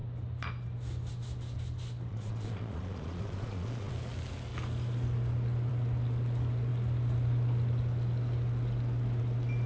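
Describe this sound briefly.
Kitchen cooking sounds: a steady low hum over a sizzling haze, with scattered light clinks and taps of utensils on pans.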